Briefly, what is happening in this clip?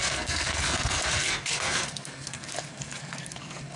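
Kitchen utensils clattering and scraping against pans and dishes.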